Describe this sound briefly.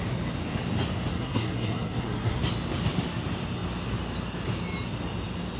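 Double-deck Bombardier commuter coaches of an exo passenger train rolling past, with a steady rumble of wheels on rail and thin, high wheel squeals now and then.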